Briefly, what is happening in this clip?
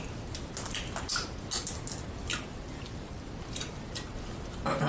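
Boiled crawfish shells being cracked and peeled by hand, a close-miked run of sharp little clicks and snaps.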